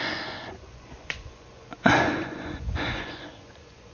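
A woman breathing out audibly twice while exercising, a short breath at the start and a longer, louder one about halfway through, with a soft click between them. The breaths are the effort of repeated lunges.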